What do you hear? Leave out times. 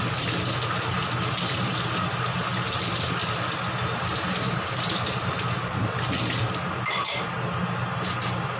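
Kitchen range hood exhaust fan running steadily, a rush of air over a low motor hum. A few short clicks break in now and then.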